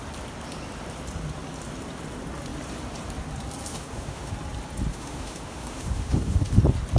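Typhoon rain and wind: a steady hiss of rain on wet pavement, with heavier, uneven low rumbling gusts hitting the microphone in the last second or so.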